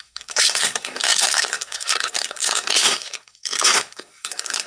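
Foil wrapper of a baseball card pack being torn open and crinkled in the hands, in several crackling bursts, the loudest about three seconds in.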